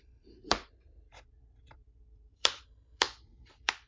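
Plastic catches of a Poco M4 5G's plastic back housing snapping loose one after another as a plastic pry pick is run along the seam: five sharp clicks with two fainter ones between them.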